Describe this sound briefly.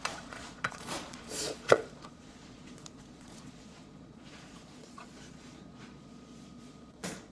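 Cooked crab being cracked and pulled apart by hand.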